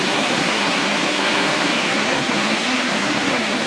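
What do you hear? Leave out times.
Air movers (blower fans for carpet drying) and a dehumidifier running, a loud steady rush of air, set to dry out a floor soaked by a burst water pipe.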